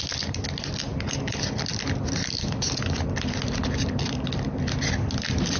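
Origami paper crinkling and crackling as hands fold and crease it: irregular small rustles and clicks, busier in the first half.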